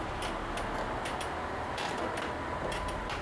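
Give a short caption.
Small metal clicks and scrapes of a screwdriver working a lock ring into the groove of a split air conditioner's brass service valve, irregular and a few at a time, over a steady background hiss.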